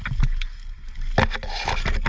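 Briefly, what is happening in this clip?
Footsteps and rustling through dry grass and leaf litter, with gear scraping and knocking, as an airsoft player moves up and gets down prone behind a tree.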